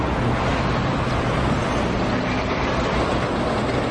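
Double-decker bus engine running as the bus drives past, over steady street traffic noise with a strong low hum.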